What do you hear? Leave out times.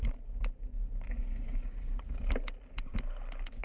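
Riding a bicycle: a steady low rumble of wind on the microphone, broken by frequent sharp rattles and knocks from the bike over the road surface.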